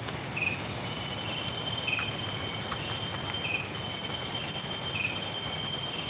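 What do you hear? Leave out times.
Night chorus of crickets and other insects.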